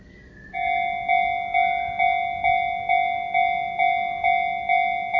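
Japanese level-crossing warning bell starting about half a second in and ringing steadily at a little over two strokes a second, the signal that a train is approaching and the crossing is closing.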